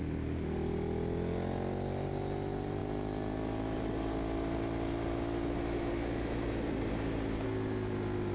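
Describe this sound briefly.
KTM motorcycle engine heard on board through a helmet microphone while riding, with wind rush.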